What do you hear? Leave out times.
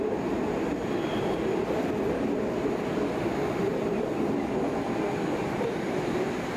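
Adtranz M4 subway train on the Market-Frankford Line, standing with a steady hum.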